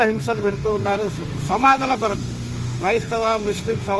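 A man speaking in Telugu, with a steady low hum beneath his voice.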